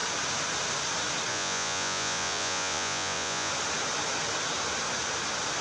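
A steady, even hiss with no distinct events.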